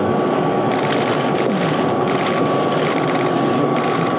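Steady rushing hum of background machinery or air handling with a faint high tone running through it, and short bursts of rapid clicking about a second in and again a little after two seconds.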